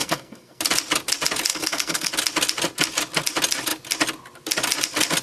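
1952 Remington Super-Riter standard manual desk typewriter being typed on fast: a rapid run of key and typebar strikes, several a second. The typing breaks off briefly near the start and again about three and a half seconds in before running on.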